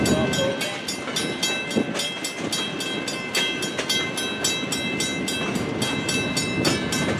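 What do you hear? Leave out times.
Freight cars of a CN train rolling past: a steady rumble of steel wheels on rail, with several high, steady ringing tones over it.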